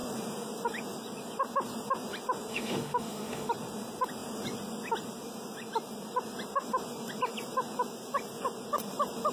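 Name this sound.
chukar partridge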